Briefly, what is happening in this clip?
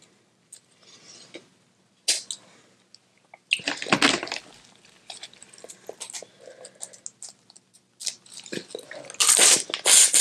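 Boiled crawfish being eaten close to the microphone: shells crunching as they are broken and peeled, and chewing, in scattered short bursts.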